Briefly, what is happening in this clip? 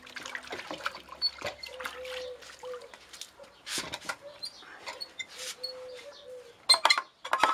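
Metal-on-metal clinks and taps from steel tools and a steel barrel-making jig worked against the hoops of a small wooden barrel.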